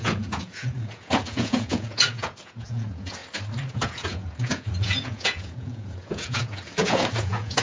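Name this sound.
hammer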